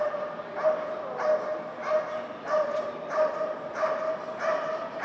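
Protection dog barking at a decoy in a bite suit: a steady run of loud barks, about one and a half a second.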